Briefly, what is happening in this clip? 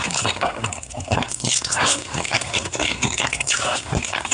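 Close-miked eating of spicy sauced somyeon noodles: slurping, chewing and wet mouth clicks and smacks throughout.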